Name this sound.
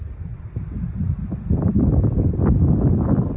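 golf club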